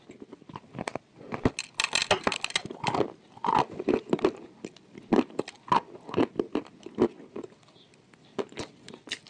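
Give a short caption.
Close-miked biting and chewing of crumbly chalk lumps: irregular soft crunches and crackles as the pieces break between the teeth.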